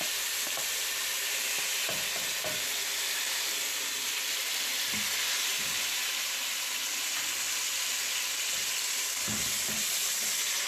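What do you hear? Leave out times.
Onions and chopped tomatoes frying in hot oil in a cooking pot, sizzling steadily, with a spatula scraping and tapping against the pot as they are stirred.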